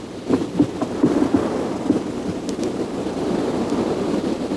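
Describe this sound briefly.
A low rumbling noise that grows slowly louder.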